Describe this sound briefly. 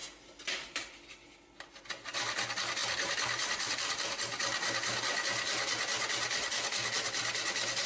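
Whole nutmeg grated on a stainless-steel box grater. A few scattered knocks as the grater is handled come first.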